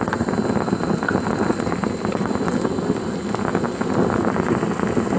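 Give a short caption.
Flames crackling right at the built-in microphone of a DV camcorder that is itself burning.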